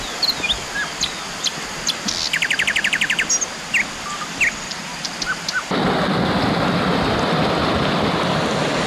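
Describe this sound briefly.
Forest birds chirping.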